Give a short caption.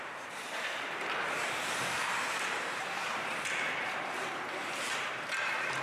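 Youth ice hockey play in a rink: skates scraping and carving on the ice, with a few sharp knocks of stick, puck or boards, and voices calling in the background.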